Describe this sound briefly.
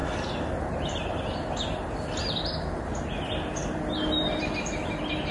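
Songbirds chirping: a fast run of short, high chirps that keeps repeating over a steady low background hum.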